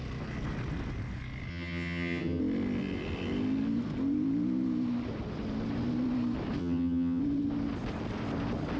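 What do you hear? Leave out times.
Single-cylinder four-stroke KTM EXC enduro motorcycle engine revving up and down again and again as it is ridden off-road, with a loud rushing noise over it.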